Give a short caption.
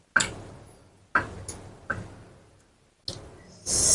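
Close-miked eating sounds.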